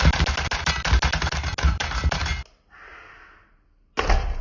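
A dropped lemon striking a kitchen knife mounted on a toy RC fire truck and being cut, with a rapid clatter of knocks and thuds from the knife, the plastic truck and the lemon pieces on a wooden cutting board. The clatter stops about two and a half seconds in, and another loud thud comes near the end.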